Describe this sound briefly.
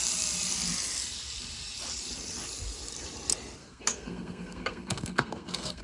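A rotary carving handpiece winds down after grinding walrus ivory.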